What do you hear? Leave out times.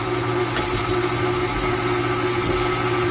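KitchenAid stand mixer running at a steady speed, its motor humming evenly while the beater works a yeast dough in a glass bowl.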